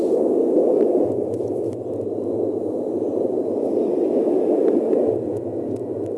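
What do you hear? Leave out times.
Steady, loud rushing noise, like static or a droning hiss.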